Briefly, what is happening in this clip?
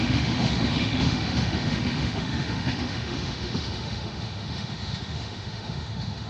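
Express train passenger coaches rolling past at speed, their wheels clicking over the rail joints.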